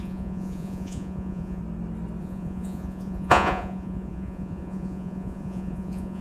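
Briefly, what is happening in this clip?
Kitchen handling sounds over a steady low hum.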